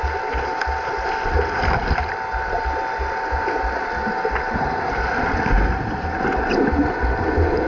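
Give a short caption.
Sound heard underwater in a swimming pool during an underwater hockey game: a steady hum holding a few constant tones, with bubbling and scattered sharp clicks and low knocks.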